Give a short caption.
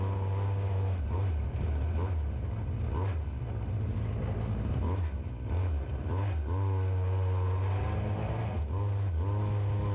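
Small two-stroke chainsaw engine with an oversized carburettor and ported muffler driving a go-kart, running at high revs with a steady pitch.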